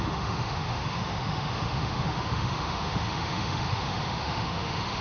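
The Godafoss waterfall's steady rush of falling and churning water, a continuous even noise with a heavy deep rumble.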